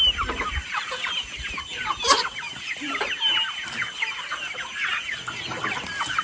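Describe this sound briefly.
A large flock of free-ranging local chickens clucking and calling over one another, a constant chatter of short overlapping calls.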